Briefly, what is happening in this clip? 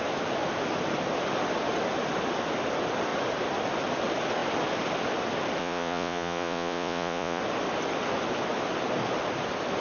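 Heavy rain pouring down steadily, an even rushing hiss with no let-up.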